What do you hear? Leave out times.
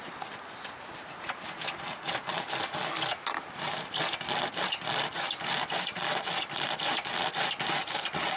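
Hand saw cutting into a white PVC pipe to start a cut.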